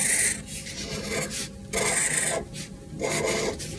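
Black felt-tip permanent marker drawing on paper: a few faint, short scratchy strokes of about half a second each, with pauses between.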